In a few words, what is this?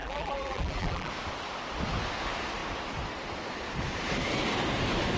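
ocean waves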